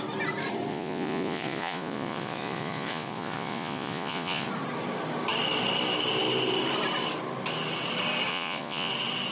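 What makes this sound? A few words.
machinery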